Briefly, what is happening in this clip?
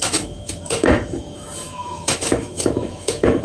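Knife cutting a stripe-peeled eggplant into cubes in the hand, the cubes dropping into a plastic bowl: about ten quiet, sharp clicks and taps at irregular spacing.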